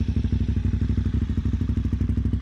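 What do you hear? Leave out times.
KTM 990 Super Duke's V-twin engine idling steadily through LeoVince SBK Oval Evo II slip-on silencers.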